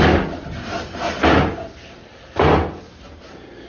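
Three sharp wooden knocks about a second apart, from a screwed-together frame of 2x6 and 2x4 lumber being set down and shifted on a table top.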